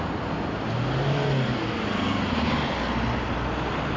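Street traffic: a steady wash of road noise, with a nearby car engine rising and falling about a second in.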